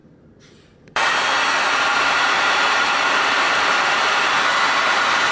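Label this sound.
heat gun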